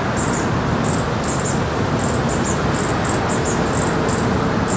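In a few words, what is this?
insect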